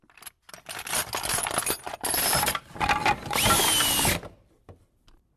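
Loud mechanical noise in several bursts that start and stop over about three and a half seconds. The last and loudest burst carries a whine that rises and then slowly falls.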